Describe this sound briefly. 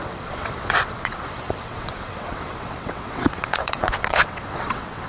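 Dry leaves and twigs on the forest floor crackling and snapping as someone moves through the undergrowth.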